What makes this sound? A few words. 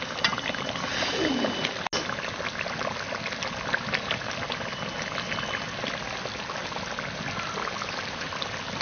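boiling curry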